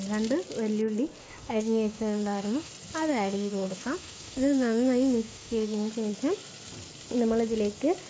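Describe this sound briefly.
Sliced onions sizzling as they fry in hot oil in a pot, stirred with a wooden spatula. A pitched, wavering, tune-like sound runs over the sizzle throughout, with short breaks.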